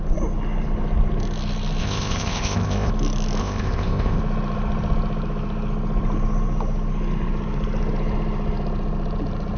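Fishing boat's motor running steadily at trolling speed. About one and a half to three and a half seconds in there is a burst of splashing as the hooked walleye thrashes at the surface.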